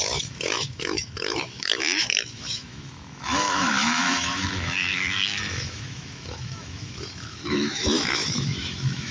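Motocross bike engines revving as riders take the jumps, the pitch rising and falling with the throttle. A louder, closer bike rises and falls in pitch about three and a half seconds in.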